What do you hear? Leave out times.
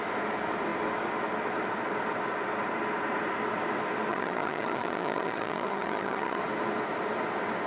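Large steel pot of hot-pot soup at a hard boil on the stove: a steady rushing noise with a faint hum through it.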